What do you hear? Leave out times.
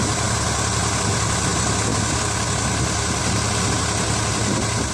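Tractor engine running at a steady speed while it drives a tube-well water pump through a belt-and-pulley shaft, with a continuous low hum.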